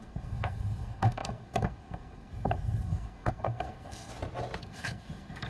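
Cardstock being scored on a We Are Memory Keepers trim and scoreboard: the plastic scoring tool scrapes along the board's grooves, with about eight sharp clicks and taps as the tool is set into the grooves and the card is shifted on the board.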